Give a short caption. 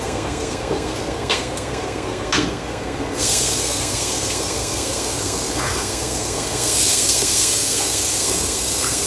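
Kitchen work at the stove: aluminium pots and utensils clinking a dozen or so times over a steady low hum.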